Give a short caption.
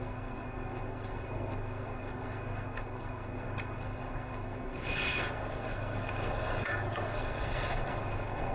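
Ratchet wrench loosening a 7/16 nut in a car's engine bay: scattered single clicks and taps.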